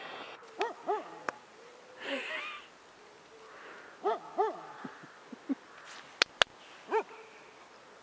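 A dog barking at a wrapped hay bale: two quick barks about a second in, two more past the middle, and a single bark near the end. Two sharp clicks come just before the last bark.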